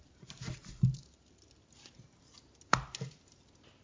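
A ferret eating from a stainless-steel bowl close to the microphone: scattered soft knocks, the loudest about a second in, and a sharp click about three seconds in.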